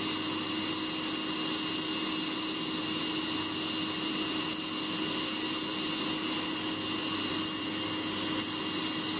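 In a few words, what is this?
coffee roaster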